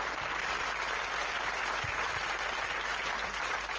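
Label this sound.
applause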